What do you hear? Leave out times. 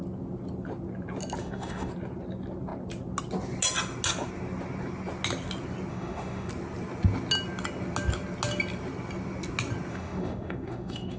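Metal spoon clinking and scraping against a ceramic bowl and plate: irregular sharp clinks, some ringing briefly, with chewing between them.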